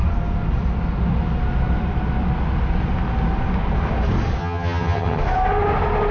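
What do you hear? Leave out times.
MARTA rapid-transit train heard from inside the car: a steady low rumble of wheels on rail, with the motors' whine rising slowly in pitch as the train gathers speed out of the station.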